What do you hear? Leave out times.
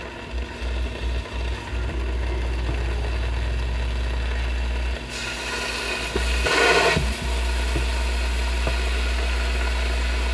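Squid frying on an electric griddle.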